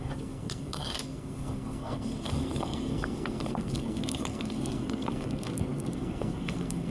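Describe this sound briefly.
Close-up mouth sounds of chewing and biting a mouthful of small round red candies: irregular wet clicks and crackles, with a low steady hum underneath.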